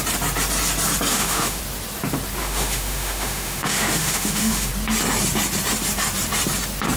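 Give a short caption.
Chalk writing on a blackboard: faint scratching strokes, with a few sharp taps as the chalk strikes the board.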